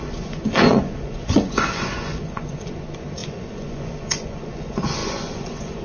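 A few small, sharp clicks and taps of metal hand tools (tweezers and a pin punch) against tiny lighter parts and the bench, the loudest about half a second in and another single click about four seconds in.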